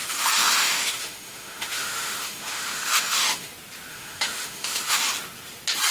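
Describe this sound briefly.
A hairbrush drawn through long hair close to the microphone.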